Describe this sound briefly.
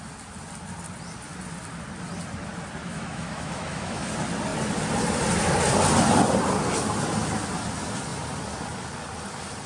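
A road vehicle driving past.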